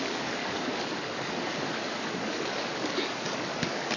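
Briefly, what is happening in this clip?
Steady rushing of a fast-flowing river.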